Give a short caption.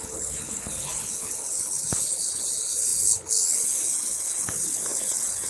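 Fiber laser marking machine deep-engraving metal: a steady faint hiss and rasp, with two sharp clicks part-way through.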